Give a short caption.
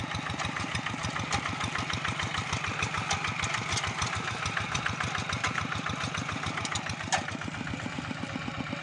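Two-wheel hand tractor's single-cylinder diesel engine running steadily under load as it works a muddy rice paddy, with a fast, even chugging beat.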